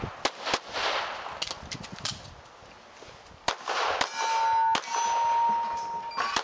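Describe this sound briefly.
Handgun shots fired in quick singles and pairs, each a sharp crack.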